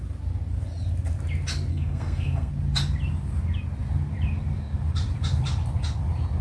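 Small birds chirping now and then over a low steady rumble, with a run of short sharp clicks near the end.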